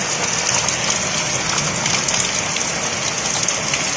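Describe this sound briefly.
Heavy rain falling steadily on trees, leaves and waterlogged ground: a constant hiss with scattered ticks of individual drops.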